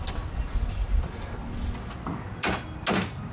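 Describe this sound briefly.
Sharp knocks from tool work on the camper.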